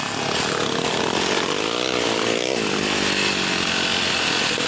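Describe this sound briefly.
Yamaha Raptor 700R ATV's single-cylinder engine with a Monster aftermarket exhaust running under the rider on a dirt trail, its pitch rising and falling repeatedly as the throttle is worked. Short sharp knocks come through here and there.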